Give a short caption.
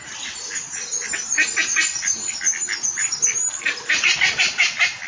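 Canada geese and mallard ducks calling as they forage, with small birds chirping and singing in the trees.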